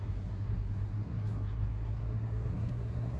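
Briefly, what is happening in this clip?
Star 266 army truck's six-cylinder diesel engine running with a low, steady drone as it manoeuvres.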